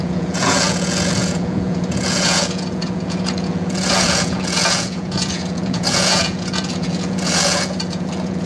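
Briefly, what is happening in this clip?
Repeated scraping and rattling of metal as a heavy radiator hanging from hoist chains is shifted and worked loose by hand.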